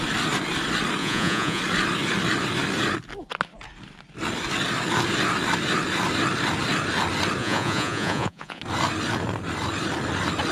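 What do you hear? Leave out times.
Hand-cranked ice auger drilling through lake ice.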